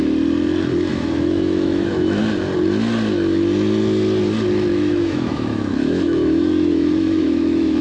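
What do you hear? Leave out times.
KTM 500 XCF-W single-cylinder four-stroke dirt bike engine under way, its pitch rising and falling again and again as the throttle is opened and rolled off.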